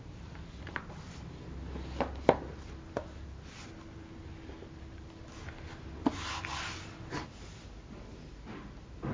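A bowie knife and its leather scabbard being handled: a few sharp clicks and knocks of the blade and sheath being set down and picked up, then leather and clothing rustling as the scabbard is fitted at the belt.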